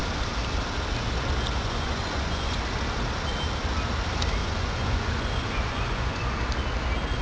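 Steady outdoor background noise: a low, unsteady rumble with a fainter hiss above it and a few faint ticks.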